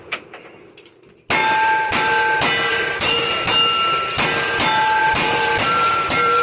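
Rapid gunfire in a cowboy action shooting stage: about ten shots roughly half a second apart starting about a second in, each followed by the ringing clang of a hit steel target. Before the string, a few small clicks during a pause.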